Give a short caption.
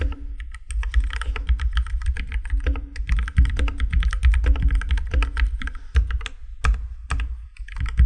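Ducky One 2 SF mechanical keyboard fitted with Krytox 205g0-lubed Kailh Pro Burgundy linear switches, a foam liner and stabilizer pads, typed on in quick runs of keystrokes.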